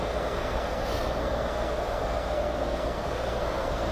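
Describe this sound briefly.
BMW GS adventure motorcycle cruising at a steady, easy speed: a steady rush of wind and road noise over the engine's even drone, with no revving or gear changes.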